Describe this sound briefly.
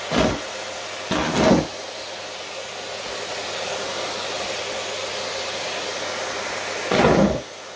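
Canister vacuum cleaner running steadily, with a dozen or so short, loud bursts as scraps of torn shiny leggings fabric are sucked up the wand.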